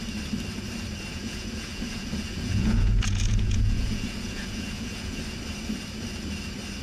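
Steady low rumble in an Airbus A320 cockpit as the airliner taxis, with a heavy low thump and one sharp click about two and a half seconds in.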